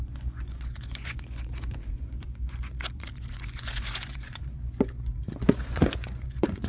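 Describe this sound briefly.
Handling noise: rustling, rubbing and scattered knocks as a phone is jostled against clothing and a plastic shopping basket, over a steady low hum.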